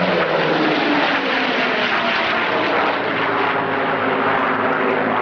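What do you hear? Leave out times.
A formation of four World War II piston-engined propeller fighters flies past with loud engine drone.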